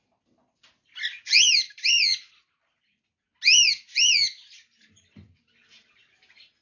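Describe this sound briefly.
Cockatiel chirping.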